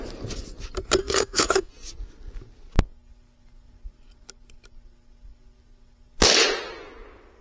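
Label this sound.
rifle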